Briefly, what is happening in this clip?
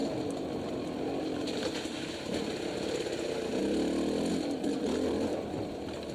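Single-cylinder dirt bike engine under the rider's throttle, revving up in short rising pulls again and again and dropping back between them as the bike climbs and picks its way over rocks and roots.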